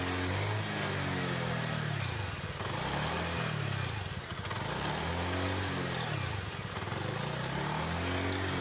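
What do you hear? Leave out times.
Honda Vario 110 FI scooter's single-cylinder fuel-injected engine running steadily, heard from close by.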